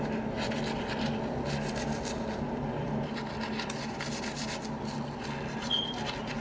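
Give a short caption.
Manual toothbrush scrubbing back and forth over teeth through a mouthful of foam: a continuous wet, scratchy brushing made of many short strokes, over a steady low hum.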